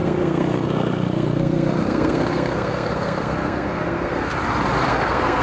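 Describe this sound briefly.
Motorcycle engine running under way.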